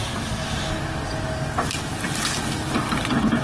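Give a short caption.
Kobelco 220 excavator's diesel engine running steadily under load as the bucket digs into the hillside.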